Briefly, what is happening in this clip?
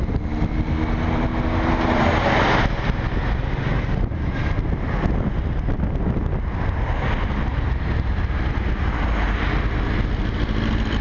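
Cruiser motorcycle engine running under way with heavy wind and road noise.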